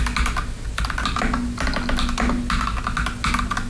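Typing on a computer keyboard: a quick, irregular run of key clicks as a short line of text is typed.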